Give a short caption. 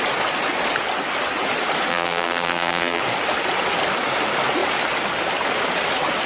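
Small waterfall pouring over rocks into a shallow stream: a steady, unbroken splashing rush of water.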